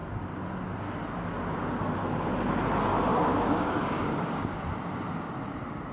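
A van driving past close by, its tyre and engine noise swelling to a peak about halfway through and then fading, over the steady rumble of freight wagons rolling along the track.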